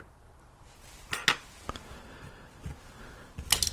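Small metallic clicks and taps of steel tweezers and lock pins against a pin tray and lock cylinder as the pins are laid out: a pair of clicks about one and a half seconds in, a couple of single ticks, then a louder cluster of clicks near the end as the tweezers are set down.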